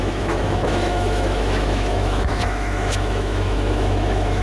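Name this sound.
boat engine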